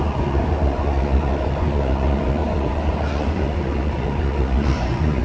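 Steady low rumble with a hiss over it: continuous mechanical background noise.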